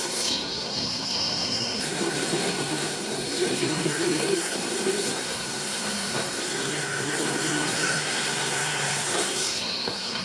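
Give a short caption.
Table saw running and ripping softwood boards, the blade hissing through the wood.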